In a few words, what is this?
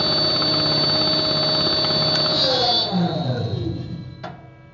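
disc sander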